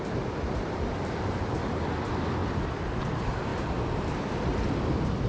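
Heavy surf breaking and washing over shoreline rocks, a steady rushing noise mixed with wind.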